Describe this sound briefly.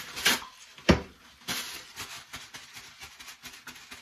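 A paper towel rustling and crinkling as it is handled and used to dry a freshly shaved face.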